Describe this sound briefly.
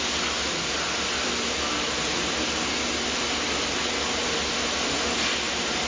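Steady rushing hiss of rain and wind, with a Transport for Wales diesel multiple unit running past the platform beneath it; the train's faint hum swells slightly late on.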